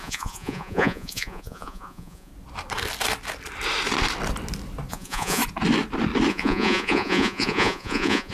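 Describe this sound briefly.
A crisp chocolate chip cookie being bitten and chewed close to the microphone.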